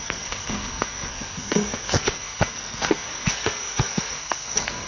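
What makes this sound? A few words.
insects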